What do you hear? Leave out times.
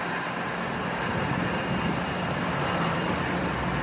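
Jet engines of an Embraer ERJ-145-family twin-jet running while it taxis: a steady jet roar with a high turbine whine.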